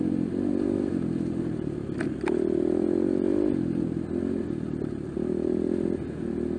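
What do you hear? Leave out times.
Four-stroke enduro dirt bike engine being ridden, revs rising and falling continually as the throttle is worked, with occasional sharp clacks.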